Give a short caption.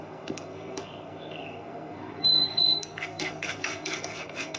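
Chopsticks stirring and scraping a thick chili-garlic sauce around a nonstick frying pan in a quick, rough rhythm, over a steady low hum from the induction cooktop.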